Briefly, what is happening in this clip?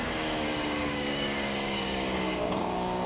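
1972 Kawasaki H2's 750 cc two-stroke triple engine, heard from the rider's seat, revving hard and falling back over and over: the pitch climbs under throttle and drops sharply at each gear change, several times. A steady rush of wind runs underneath.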